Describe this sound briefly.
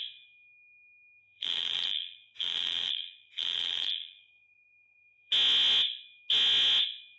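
Fire alarm horns sounding the temporal-three evacuation pattern.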